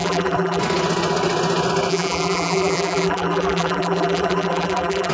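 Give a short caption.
CNY E900 computerised embroidery machine stitching a design: a steady, rapid needle clatter over a constant motor hum.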